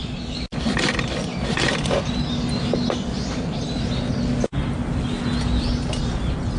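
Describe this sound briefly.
Scattered light clicks and taps of a knife on a wooden cutting board and of metal camp pans being handled, over a steady low outdoor background.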